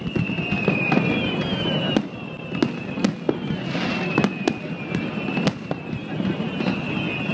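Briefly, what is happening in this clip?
Aerial fireworks bursting: a dozen or so sharp bangs at uneven intervals, some in quick pairs, over a continuous rumble. A thin, wavering high tone runs underneath.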